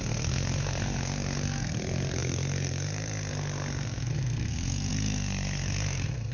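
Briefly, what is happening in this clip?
Honda ATV engines: one idles steadily close by while others rev up and down, climbing a sand bank.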